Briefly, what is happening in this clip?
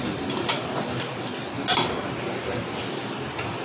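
A metal spoon stirring thick curry in a stainless steel kadai.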